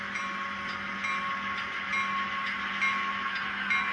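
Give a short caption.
Diesel locomotive sound from an ESU LokSound V5 micro decoder in a Kato N scale F7A, playing through a tiny 11x17 sugar cube speaker while the model runs. The engine sound is steady and thin.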